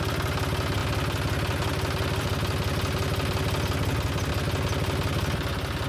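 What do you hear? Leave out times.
John Deere 5041C tractor's three-cylinder diesel engine running steadily near idle as the tractor creeps forward.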